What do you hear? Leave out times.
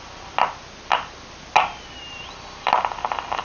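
Philips BX680A valve radio hissing with static while being tuned between stations.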